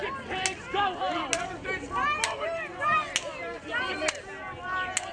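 Crowd of people talking and shouting over one another, with a sharp clap or knock repeating steadily a little faster than once a second.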